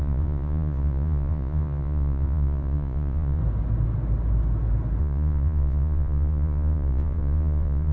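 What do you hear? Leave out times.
Steady low road and engine rumble of a car driving along at speed, heard from inside the cabin.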